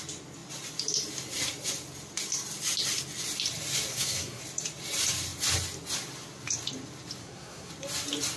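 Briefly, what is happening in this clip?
Cumin seeds crackling in heating oil in a kadhai, a scatter of small irregular pops, in oil that is slow to get hot.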